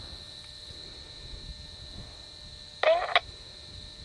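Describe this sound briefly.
Steady high chirring of insects such as crickets runs in the background.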